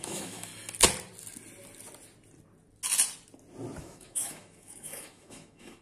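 A sharp knock, then crunching bites into a crisp cracker, about two and a half seconds in and again about a second later, with small handling noises between.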